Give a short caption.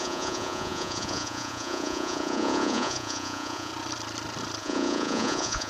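Off-road motorcycle engine running at low, changing speed.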